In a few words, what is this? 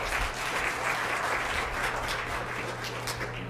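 applause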